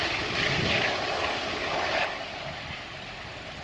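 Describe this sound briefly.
Singapore Airlines Airbus A380's four Rolls-Royce Trent 900 jet engines, loud as the airliner passes low on final approach.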